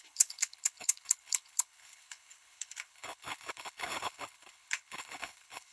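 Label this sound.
clicks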